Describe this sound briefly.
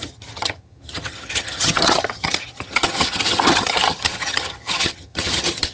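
Coffee-dyed, oven-dried paper envelopes being handled and shuffled by hand, crinkling and rustling in irregular bursts with short pauses between them.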